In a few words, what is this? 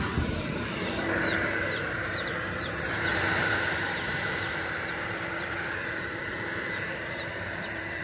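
hair dryer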